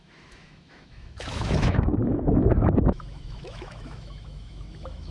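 Loud splash and rush of water as a person enters a swimming pool, starting about one and a half seconds in and cutting off abruptly under two seconds later. It is followed by a quieter, steady churning hiss of water around a half-submerged action camera.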